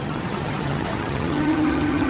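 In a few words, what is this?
fan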